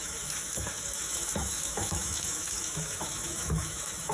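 Diced vegetables and peanuts sizzling in ghee in a frying pan, a steady high hiss. A few soft knocks, the loudest about three and a half seconds in.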